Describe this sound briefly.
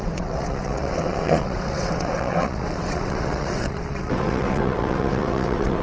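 Steady rushing noise with a few light knocks.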